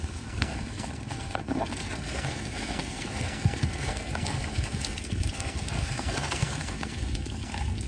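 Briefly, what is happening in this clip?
A motor runs steadily with a low hum, while plastic bags of live carp crinkle and rustle as they are handled and tied.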